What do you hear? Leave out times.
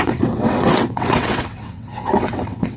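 Cardboard mailer box being worked open by hand: tape tearing and cardboard flaps scraping and crackling.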